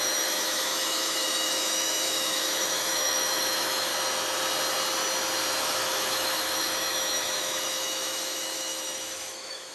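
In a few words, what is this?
power tool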